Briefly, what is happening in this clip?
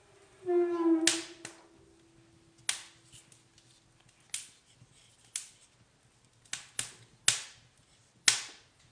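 Logs burning in a wood stove, crackling with scattered sharp pops and snaps at irregular intervals.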